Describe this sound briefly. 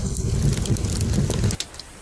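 Wood fire of damp split logs crackling in a small metal barrel stove, with a low steady rumble under the crackles.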